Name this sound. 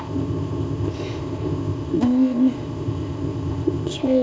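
humming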